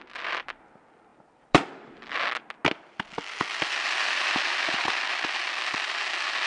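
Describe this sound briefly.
Aerial fireworks going off: a rapid run of sharp bangs from bursting shells.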